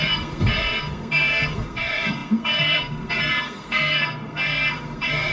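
Wake-up alarm beeping in a steady repeating pattern, about three beeps every two seconds, each beep a bright multi-tone chirp.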